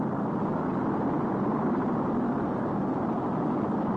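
Saturn V rocket's first-stage engines, five F-1s, firing at liftoff: a loud, steady, dense noise with no breaks.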